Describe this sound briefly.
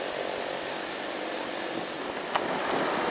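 Road traffic on an uphill road: loaded light diesel dump trucks labouring up the incline with motorcycles passing, heard as a steady rush of engine and tyre noise.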